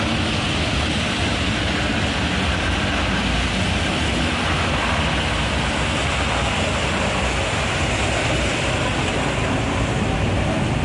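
V3A-93 articulated tram rolling along the rails up to the stop, heard as a steady low rumble with a hiss of street noise over it.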